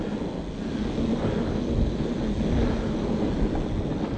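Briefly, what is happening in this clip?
Wind rushing over the microphone of a riding fat bike, with the bike's rolling noise and a few knocks.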